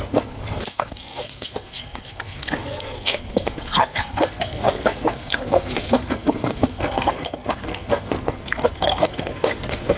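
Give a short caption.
Close-miked, wet chewing and lip-smacking of someone eating raw seafood, many sharp clicks coming in quick runs.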